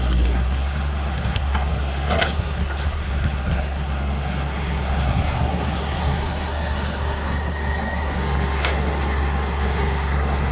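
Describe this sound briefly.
Hyundai wheeled excavator's diesel engine running steadily as it digs, with a few sharp knocks and scrapes from the bucket working stony soil.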